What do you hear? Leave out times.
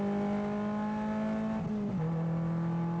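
Lotus Elise engine heard from inside the cabin under load.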